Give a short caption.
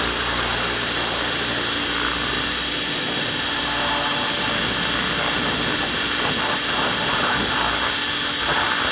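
Radio-controlled model helicopter's motor and rotor running steadily, picked up close by its onboard camera: a constant whine over a low hum, with no change in pitch.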